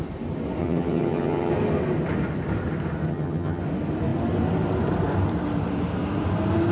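Car cabin noise: a steady low engine and road rumble, with a faint whine that slowly rises and falls. Near the end come a few sharp clicks and rustles of the phone being handled.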